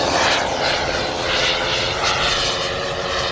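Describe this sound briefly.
Giant-scale Hawker Hunter RC model jet's turbine running loud as the jet flies past.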